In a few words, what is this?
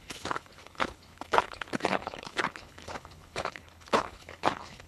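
footsteps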